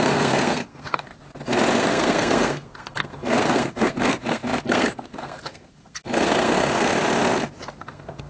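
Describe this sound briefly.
Simple household electric sewing machine stitching a three-step (dotted) zigzag through lycra and elastic.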